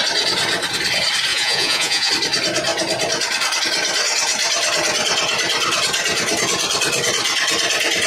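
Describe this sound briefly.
Bowl gouge cutting a spinning wooden bowl on a wood lathe: a steady hissing cut as shavings peel off, with the lathe running underneath.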